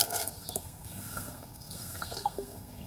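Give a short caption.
Diced vegetables scraped by hand off a wooden cutting board and falling into a metal pot.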